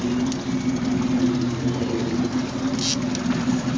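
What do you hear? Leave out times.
A fishing boat's engine running steadily at trolling speed, a low even hum under wind and water noise.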